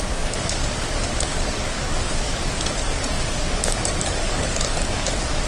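Computer keyboard typing: faint keystroke clicks at an uneven pace.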